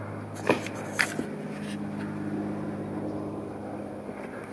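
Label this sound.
hum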